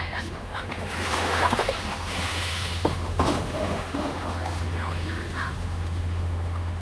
漁福漁港, Hsiao Liouciou Island - Small beach
Small beach, Sound of the waves
Zoom H2n MS +XY
Liuqiu Township, Pingtung County, Taiwan, 1 November 2014, ~16:00